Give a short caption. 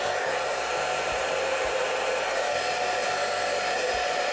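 Hot Tools hair dryer running on high, a steady rush of air with a whine from its motor and fan.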